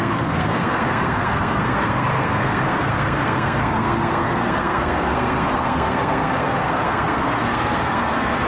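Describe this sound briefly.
Heavy motorway traffic noise.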